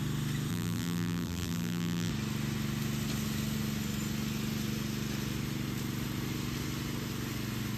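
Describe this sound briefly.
Riding lawn mower's engine running steadily under load while it mows grass.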